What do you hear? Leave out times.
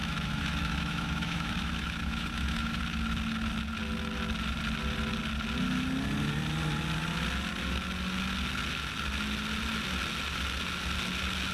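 A car driving at speed, with steady road and engine noise.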